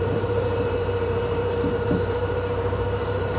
Spain, Sóller, Ferrocarril de Sóller - Vents ferroviaires / Rail winds (3)
Departure in station.